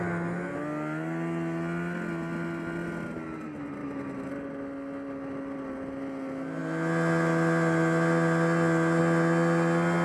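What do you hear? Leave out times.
1974 John Deere 300 snowmobile's two-stroke engine running under way, its pitch falling and rising with the throttle.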